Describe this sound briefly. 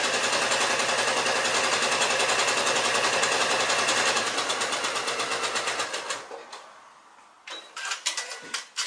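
Domestic electric sewing machine stitching a straight seam through fabric.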